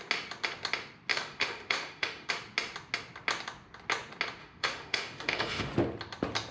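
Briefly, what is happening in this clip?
Ratchet wrench clicking in runs of rapid clicks with short pauses, as it backs off the rear chain adjuster screws on a motorcycle swingarm to let the wheel slide forward and slacken the chain.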